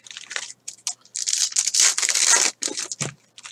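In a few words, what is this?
card pack wrapper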